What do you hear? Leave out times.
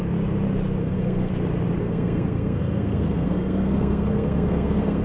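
Motorcycle engine running at a steady cruise, heard from the rider's seat over a low rumble of road and wind.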